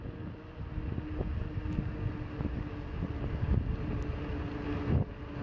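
A vehicle driving on a mountain road: a low rumble of engine, road and wind noise with scattered knocks and jolts, and a steady droning note that cuts out about four and a half seconds in.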